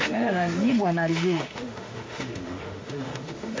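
A man's voice speaking indistinctly for about the first second and a half, then quieter background talk.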